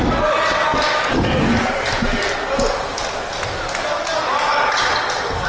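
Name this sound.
basketball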